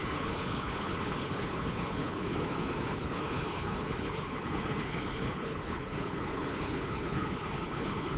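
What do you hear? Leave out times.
Boeing 737-300's CFM56 turbofan engines running at low taxi thrust: a steady hiss of jet noise with thin, high whines held on one pitch.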